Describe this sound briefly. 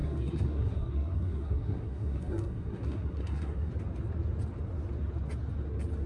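Ferry boat's engines running: a steady low rumble with a constant hum over it, and a few faint clicks.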